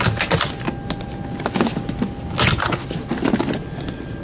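Airliner cockpit background hum with a faint constant high tone. Over it come several short rustles and clicks of crew moving about and shifting in their seats, the loudest just under three seconds in.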